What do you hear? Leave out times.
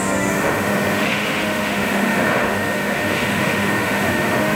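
SUZ 500 track-renewal train at work: a loud, steady drone of its engines and hydraulic machinery, with several steady whines layered together.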